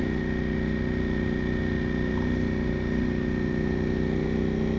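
Ducati Streetfighter V4's V4 engine running steadily at low, constant revs while cruising, kept gentle to stay quiet around horses. Near the end the engine note changes abruptly.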